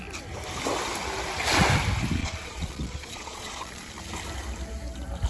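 Small waves lapping on a sandy shore, one washing in and swelling to its loudest about one and a half seconds in before easing off, over a steady low rumble.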